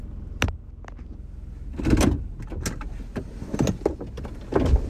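Car idling, heard from inside the cabin as a steady low rumble. A sharp click comes a little after half a second in, then several short, loud knocks and rustles from about two seconds on, the loudest near two and five seconds.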